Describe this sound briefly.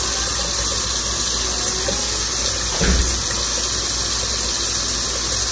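Kitchen faucet running steadily, its stream pouring into a stainless steel sink.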